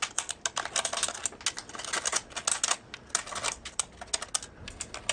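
Hand deburring tool's swivelling steel blade scraping around the edges of drilled holes in a metal enclosure panel, cutting off the burrs in quick, irregular strokes, several a second.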